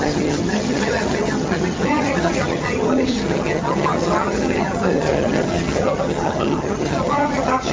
bratislava, market at zilinska street - market atmosphere VI